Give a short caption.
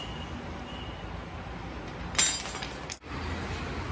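Hand tools working on a motorcycle's front wheel axle hardware.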